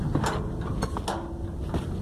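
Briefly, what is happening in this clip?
Boxing gloves punching a hanging 3-litre plastic water bottle in quick, irregular combinations.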